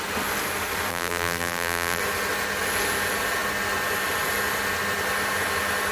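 Electric drive of a robotic exoskeleton joint prototype running: a steady mechanical whine with several fixed tones, and a thin high whine that comes and goes about once a second as the joint swings.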